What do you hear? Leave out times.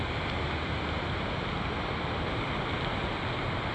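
Heavy rain pouring down while vehicles drive through flooded streets, their tyres throwing up splashing spray and waves of standing water; a steady, loud rushing hiss.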